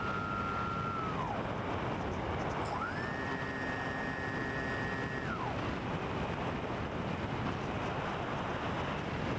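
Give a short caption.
Small electric RC airplane heard from its onboard camera: a steady rush of air noise, with the electric motor's whine holding steady pitches and jumping up and down between them as the throttle is changed.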